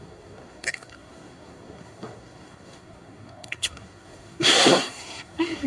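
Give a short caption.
Kissing at close range: soft, wet lip smacks at irregular intervals.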